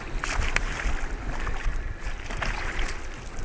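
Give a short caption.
Strong wind buffeting the microphone over rough open water, with the hooked redfish splashing at the surface beside the boat.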